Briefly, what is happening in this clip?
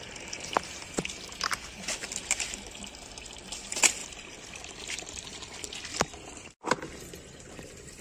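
Leaves rustling with irregular sharp snaps and clicks as brinjals and tomatoes are picked by hand off the plants.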